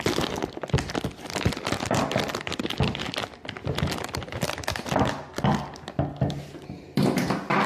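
Clear plastic bag crinkling and rustling as a boxed coilover shock with an orange spring is handled, with an occasional knock against the cardboard box. The crackling is irregular and dense, easing briefly near the end before picking up again.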